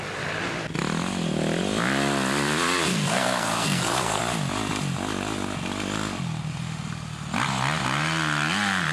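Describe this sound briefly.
Off-road dirt bike engines revving up and down as riders pass one after another, the pitch climbing and dropping repeatedly with throttle and gear changes.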